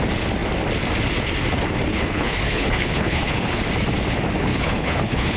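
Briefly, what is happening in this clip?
Wind buffeting the microphone at the open window of a moving train, over the train's steady running noise on the rails.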